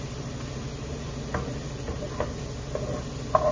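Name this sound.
frying food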